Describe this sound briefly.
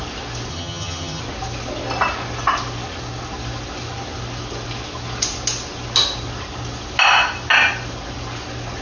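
Dishes clattering as a plate of food is handled and set down on a stone countertop: scattered clinks and knocks.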